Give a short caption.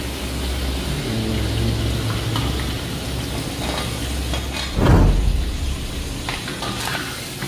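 Sliced pork sizzling as it fries in hot oil in a wok, with a metal spatula stirring and scraping.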